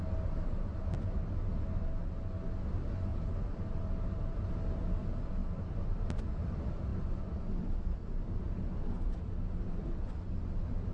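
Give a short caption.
A bus on the move: a steady low rumble of engine and road noise, with a faint steady whine for much of the time.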